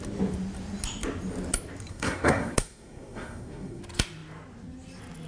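Small metal parts under the needle plate and the slide plate of an industrial sewing machine being handled: light scrapes and several sharp clicks, the last a little after four seconds in as the slide plate is pushed back toward closed.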